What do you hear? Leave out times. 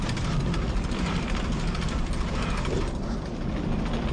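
Bicycle being ridden along a trail: steady tyre and rolling noise with a fine, continuous rattle of small clicks from the bike.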